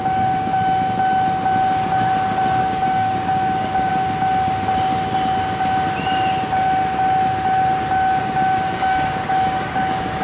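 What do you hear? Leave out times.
Railway level-crossing warning alarm sounding with the barrier down: one steady high tone that pulses in a regular beat, over a low rumble of waiting traffic and the approaching train.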